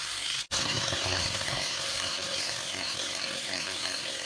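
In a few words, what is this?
tractor engine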